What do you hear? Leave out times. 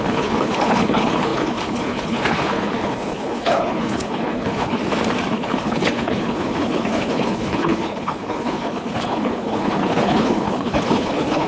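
Mountain bike riding down a dirt forest trail, heard from the bike: a continuous rumble of tyres and rattling parts with scattered sharp knocks from bumps.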